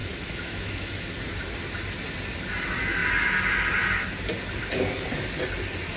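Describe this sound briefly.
Hobbytrain model steam locomotive and coaches running on plastic viaduct track: the small electric motor whines and the wheels click fast over the rails.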